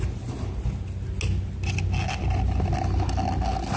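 Small screwdriver scraping and clicking against the pleated metal mesh of a K&P reusable oil filter element, working off caked engine sludge, with one sharp metallic click about one and a half seconds in.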